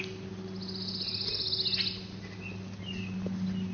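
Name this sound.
bird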